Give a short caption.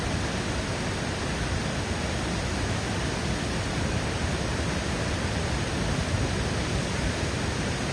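Waterfall: white water pouring down tiered cascades in a steady, dense rush.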